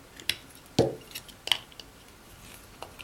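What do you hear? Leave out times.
Snips cutting plastic knockouts out of a small junction-box lid.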